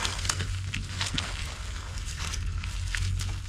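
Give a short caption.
Shallow water sloshing and splashing.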